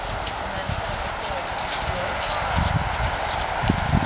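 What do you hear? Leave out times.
Horse hooves thudding on arena sand as the mare moves around the handler on a lead rope.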